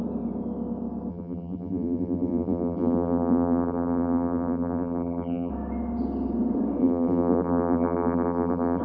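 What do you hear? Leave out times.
Large gong played softly with a mallet.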